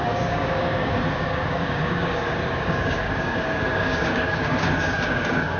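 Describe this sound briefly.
Electric train running on rails, heard from inside the car: a steady rumble.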